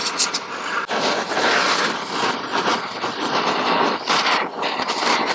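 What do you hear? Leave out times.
Oxy-fuel welding torch flame hissing and crackling against a cast iron casting as flux burns off, the noise swelling and dropping unevenly as the torch is worked over the weld.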